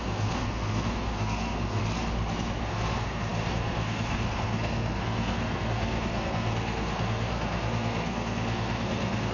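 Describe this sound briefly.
Ford Major tractor's six-cylinder turbo diesel engine idling steadily shortly after a cold start, with a faint steady high whine above the low engine note.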